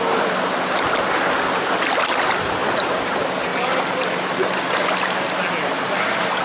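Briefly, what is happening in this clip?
Lake water lapping and splashing around a kayak and a swimmer.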